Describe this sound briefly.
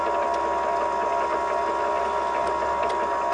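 Ekelund electric drum carder running at slow speed: a steady motor hum with a high whine as the carding drums turn, with a few faint ticks.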